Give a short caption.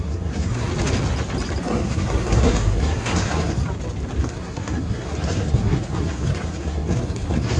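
Bus running on the road, heard from the driver's cab: a steady low engine and road noise, with scattered clicks and rattles from the cab.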